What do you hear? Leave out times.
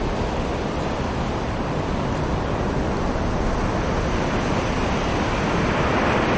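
Distant ocean waves breaking and washing onto a beach, with a steady rush of wind.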